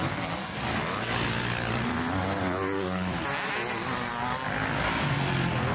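Motocross dirt bike engine revving as it is ridden, its pitch rising and falling through throttle changes and gear shifts.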